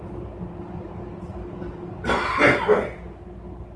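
A woman coughs briefly, a short double cough a little past halfway, over a steady low hum of room noise.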